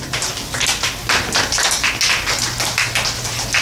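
Scattered clapping from a few people in an audience, an irregular run of sharp claps.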